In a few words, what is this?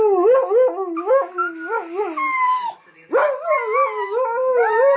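dog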